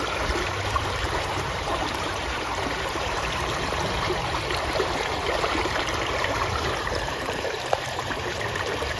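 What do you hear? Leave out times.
Shallow creek flowing over flat rock ledges and small riffles: a steady burble of running water.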